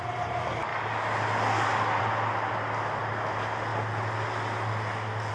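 Ice hockey rink ambience heard from the goal net: a steady low hum under an even wash of skate blades scraping and gliding on the ice.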